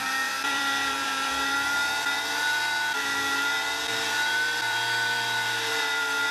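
Dremel 3000 rotary tool running at steady speed after a stator repair, driving a flex-shaft engraving bit that cuts into plastic. Its steady whine drops slightly in pitch about three seconds in and again near the end as the bit bites.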